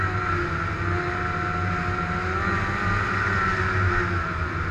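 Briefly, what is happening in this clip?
Snowmobile engine running under way.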